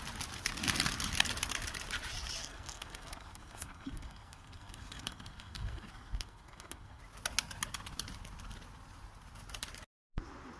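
A flock of Uzbek tumbler pigeons taking off, a run of sharp wing claps and flapping.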